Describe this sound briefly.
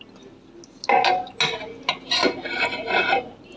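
Metal spoon scraping and knocking against cookware.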